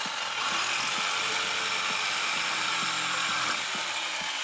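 Jigsaw running steadily, its blade cutting through a metal plate.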